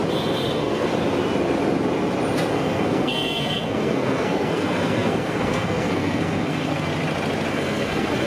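Steady street traffic noise, with two short high-pitched toots about half a second and three and a half seconds in.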